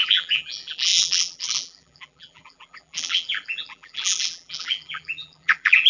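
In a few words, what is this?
songbird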